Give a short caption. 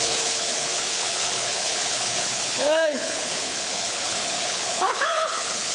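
Wagner paint sprayer running, a steady loud hiss with a faint motor whine under it as it sprays latex paint.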